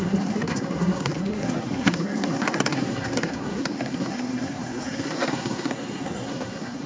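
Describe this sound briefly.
Engine and road noise heard from inside a moving vehicle.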